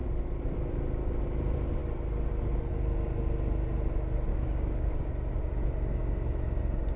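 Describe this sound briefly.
Honda NC750X parallel-twin motorcycle engine running under way, mixed with wind rush.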